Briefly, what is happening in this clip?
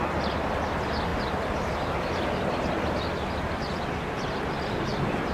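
Steady open-air noise, with wind rumbling on the microphone, under many short high chirps of small birds.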